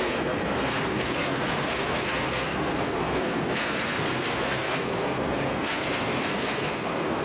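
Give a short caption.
R62 subway train pulling out of the station and accelerating past.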